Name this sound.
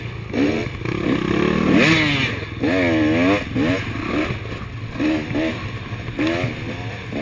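dirt bike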